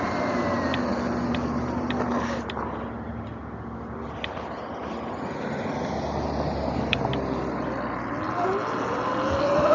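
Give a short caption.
Sur-Ron X electric dirt bike's motor and chain drive whining in several pitches at once over tyre and ground noise, the pitch following road speed.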